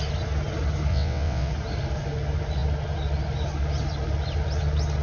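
Compact farm tractor pulling a seed drill across a field, its engine running steadily at low revs. Small birds chirp over it in short downward notes, coming more often near the end.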